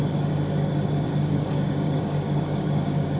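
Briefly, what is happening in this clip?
Steady machine hum at an even level.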